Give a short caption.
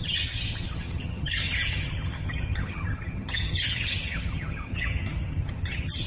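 Pet budgerigars chattering, with many short, scratchy squawks and chirps repeating throughout.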